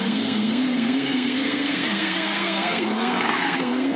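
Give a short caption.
Off-road 4x4 drag-racing engines at full throttle on a dirt strip.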